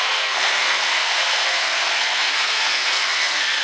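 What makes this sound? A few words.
jigsaw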